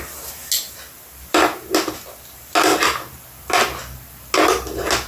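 A plastic toy coin clicking and knocking against a plastic toy piggy bank as a dog noses it into the slot: a series of short, light, irregularly spaced clicks.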